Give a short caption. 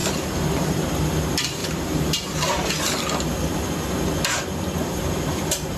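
Metal spatula scraping and knocking against a stainless steel pot while wet raw chicken pieces are stirred, in irregular clinks over a steady low hum.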